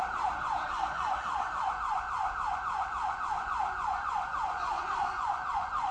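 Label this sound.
siren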